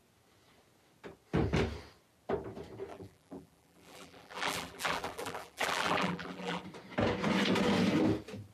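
Snowboards being handled and leaned against a wall: a knock about a second in, light scraping, then a series of louder knocks and scrapes as the boards are set in place.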